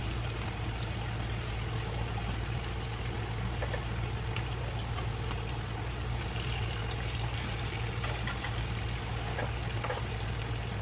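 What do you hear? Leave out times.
Urad dal vadas deep-frying in hot oil: a steady sizzle with scattered crackles and clicks, over a steady low hum.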